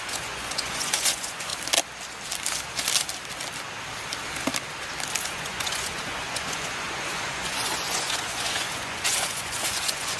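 Dry palm fronds rustling and bamboo poles knocking lightly as they are handled, with a couple of sharper clicks, over a steady low rumble.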